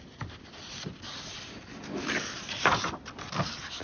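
Pages of a picture book being turned by hand: paper rustling and sliding, loudest about two and a half seconds in.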